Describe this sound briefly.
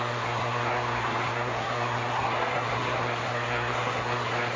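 Steady rush of water splashing into a koi pond, with a constant low hum underneath.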